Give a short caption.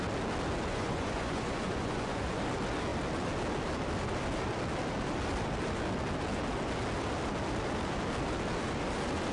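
Steady, loud road and wind noise of a car driving at speed, an even rush of tyre and air noise that does not change.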